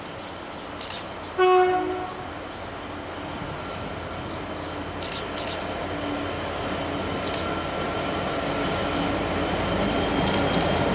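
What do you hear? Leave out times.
Class 66 diesel-electric freight locomotive approaching and passing close by.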